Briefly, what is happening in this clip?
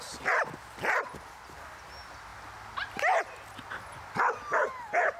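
Border Collie barking, short sharp barks.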